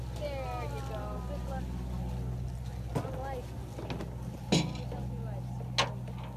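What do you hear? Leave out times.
A boat engine running steadily with a low hum, and a few sharp knocks.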